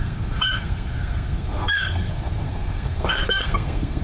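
Four short, high-pitched squeaky animal calls: one near the start, one in the middle, then two in quick succession near the end.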